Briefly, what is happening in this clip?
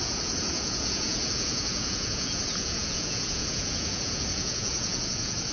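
A chorus of cicadas buzzing steadily and high-pitched without a break, over a low, even rush.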